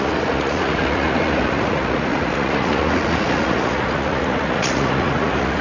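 Steady outdoor noise, a dense rumble that is heaviest at the low end, with a couple of faint clicks near the end.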